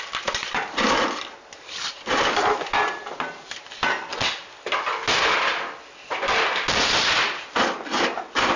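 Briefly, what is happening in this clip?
Irregular knocking and scraping of a chimney inspection camera head rubbing against the flue tile liner as it is lowered down a heating flue.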